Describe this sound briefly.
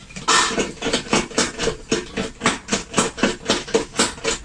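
Hand screwdriver driving a machine screw that holds the speaker's metal amplifier can in place.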